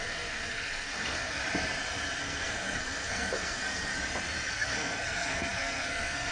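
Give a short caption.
Burgers sizzling in a pan over a gas burner.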